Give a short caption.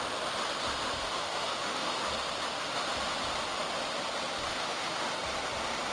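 Waterfall rushing.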